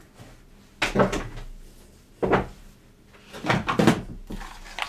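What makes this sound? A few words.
knocking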